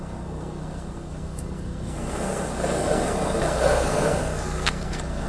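Electric drive motors of a Magic Mobility Extreme X8 4x4 power chair running as it is driven by joystick and turned around. The steady hum grows louder about one and a half seconds in, and there is a sharp click near the end.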